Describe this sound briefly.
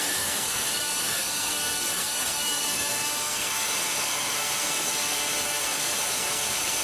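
A few light clicks and taps.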